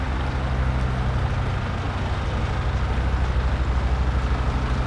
Lithuania, Vilnius, at the river
river and workers on the others side of the river